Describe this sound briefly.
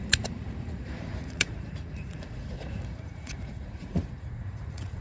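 Sharp snips of a hand pruning tool cutting fine roots at the base of a tree.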